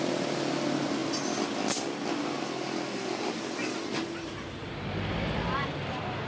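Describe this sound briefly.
Street traffic with people talking in the background, the words not made out.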